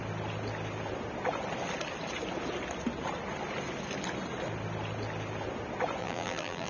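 Shallow river flowing over stones, a steady rush of water, with a few light splashes from people bathing in it.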